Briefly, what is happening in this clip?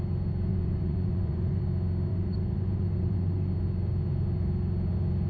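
Light aircraft's piston engine and propeller running steadily in flight: an even, unchanging drone.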